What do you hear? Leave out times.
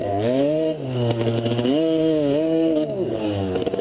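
Dirt bike engine running close by.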